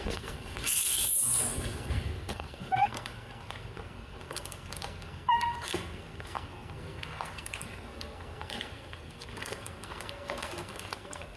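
Pet baby macaques giving a few short, high chirping calls, with a louder harsh noise about half a second in and light crinkling and tapping as a plastic bread bag is handled in a plastic basket.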